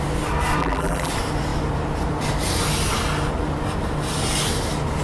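A pen scratching on paper in repeated strokes as it is drawn around the edge of a small laptop to trace its outline.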